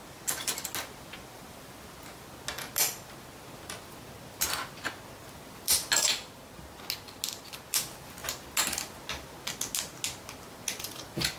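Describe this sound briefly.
Plastic Lego bricks clicking and tapping as pieces are picked up, handled and pressed together.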